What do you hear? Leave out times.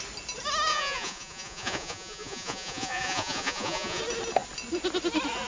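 A herd of goats bleating, with many short calls that overlap and repeat throughout.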